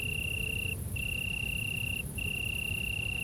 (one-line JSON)
{"title": "Solesmeser Str., Bad Berka, Deutschland - Suburban Germany: Crickets of Summer Nights 2022-No.1", "date": "2022-08-19 23:59:00", "description": "Documenting acoustic phenomena of summer nights in Germany in the year 2022.\n*Binaural. Headphones recommended for spatial immersion.", "latitude": "50.90", "longitude": "11.29", "altitude": "289", "timezone": "Europe/Berlin"}